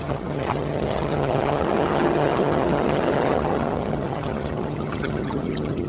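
Shallow seawater sloshing and washing around, louder for a couple of seconds in the middle, with wind rumbling on the microphone and a few faint clicks.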